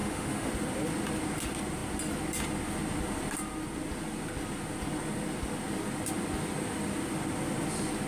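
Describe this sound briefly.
Metal tongs clinking and scraping against a stainless steel bowl as chicken pieces are turned in wet batter. There are a few sharp clinks at irregular intervals over a steady background noise.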